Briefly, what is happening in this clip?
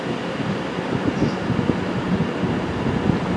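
Class 390 Pendolino electric train moving through a station: a steady running noise broken by a few sharp knocks.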